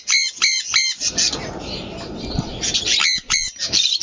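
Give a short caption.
Caged parrots chirping and calling.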